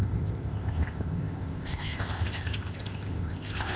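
Pool water splashing and sloshing as a swimmer pushes off the wall and starts backstroke, the arm strokes and kicks building to louder splashing near the end, over a steady low rumble.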